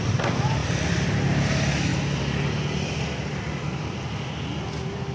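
A steady low engine rumble that fades slightly over the last few seconds.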